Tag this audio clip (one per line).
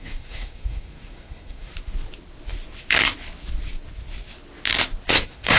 tearing
ripping
fabric